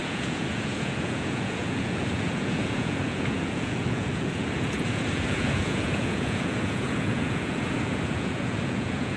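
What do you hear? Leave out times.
Steady rush of sea surf mixed with wind.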